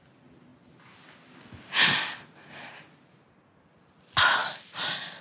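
A woman breathing heavily, about five loud, ragged breaths in and out, distressed after waking from a nightmare.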